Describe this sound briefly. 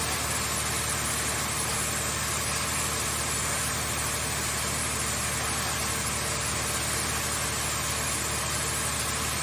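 Scrap car baler's hydraulic power unit running with a steady, loud drone and hiss.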